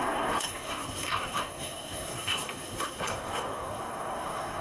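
Kitchen utensils knocking and clinking against cookware: one sharp clack about half a second in, then several lighter, irregular clinks over the next few seconds.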